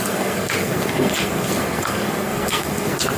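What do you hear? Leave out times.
A person biting into and chewing slices of firm mango: a string of small crunches and wet clicks at an uneven pace.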